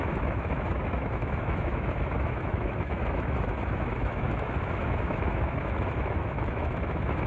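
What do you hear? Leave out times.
Speedboat running flat out on a river: a steady, unbroken noise of its engines and hull on the water, with wind buffeting the phone's microphone.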